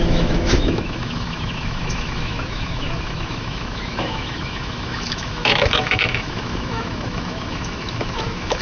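Water lapping gently against a fishing boat's hull, with a few light clicks and knocks from the rod and reel being handled; a cluster of clicks comes about five and a half seconds in as a line is cast out.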